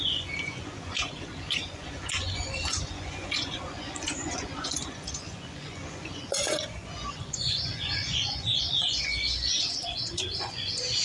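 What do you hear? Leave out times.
A person eating rice with dal and fried potato by hand: chewing and smacking mouth sounds with many short sharp clicks.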